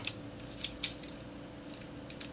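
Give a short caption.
A few faint, sparse clicks and light taps of a Kenner M.A.S.K. Bullet plastic toy vehicle being turned over in the hands.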